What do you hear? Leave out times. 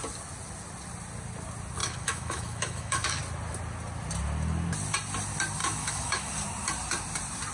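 Metal spatulas scraping and clacking against a large wok as noodles and egg are stir-fried, with many irregular sharp clacks over the sizzle of frying. A steady low hum runs underneath.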